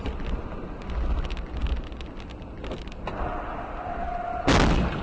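Road and engine rumble inside a moving car, with scattered knocks from the road. Past halfway a car horn sounds steadily for about a second and a half, then a loud bang cuts in near the end.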